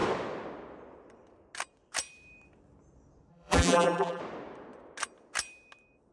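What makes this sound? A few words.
pistol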